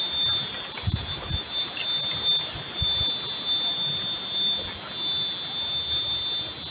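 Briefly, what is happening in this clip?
Steady high-pitched insect drone on one even tone, with a fainter higher tone above it. A few low knocks from handling break in.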